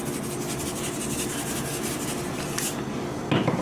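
Onion powder shaken from a plastic spice shaker over a crock pot: faint, rapid ticking and rustling, with a knock near the end.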